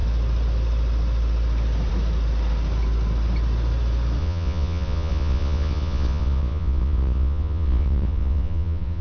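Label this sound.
jeep engine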